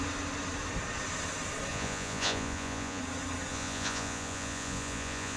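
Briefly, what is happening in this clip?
Heavy diesel engines running steadily as a JCB crawler excavator loads soil into a dump truck.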